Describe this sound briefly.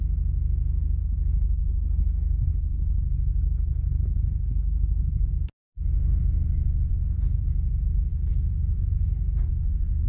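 Steady low rumble of a moving passenger train heard from inside the carriage.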